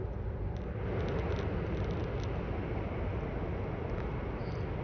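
Steady low rumble of a CR400BF Fuxing electric multiple unit running on high-speed track, heard from inside the passenger cabin.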